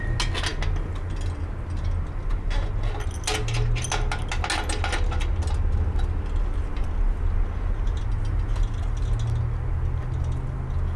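Light metallic clinks and ticks of hand tools and bolt hardware being handled while assembling a steel folding workbench. The clinks come in a few loose clusters over a steady low hum.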